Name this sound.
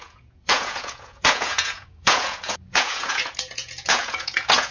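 table fan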